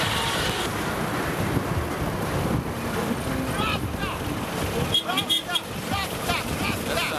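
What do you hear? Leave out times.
Trucks driving past with heavy wind rumble on the microphone, and voices of people calling out over the vehicle noise.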